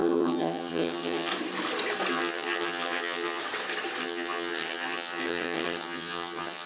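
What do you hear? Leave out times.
Stainless steel toilet flushing.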